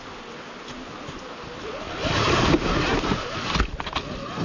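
Sur Ron Ultra Bee electric dirt bike being ridden on a trail: its motor whine rises and falls with the throttle over steady riding noise, growing louder about one and a half seconds in. There are a few knocks near the middle and a sharp rise and fall in the whine near the end.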